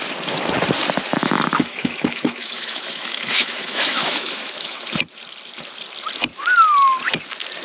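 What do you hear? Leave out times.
Axe striking and breaking the ice on a frozen water trough: a long series of sharp chops and cracks, with ice chunks clattering and water sloshing as the ice gives way. Three short falling whistle-like tones ring out between the blows.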